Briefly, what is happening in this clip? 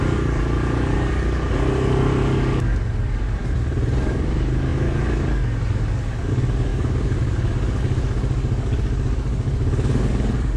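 Yamaha Kodiak ATV's single-cylinder engine running steadily under way, carrying the quad through mud and standing water.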